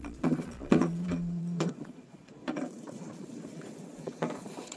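Sharp knocks and clicks from handling gear aboard a bass boat, the loudest about a second in, with a short steady low hum that stops just before two seconds in.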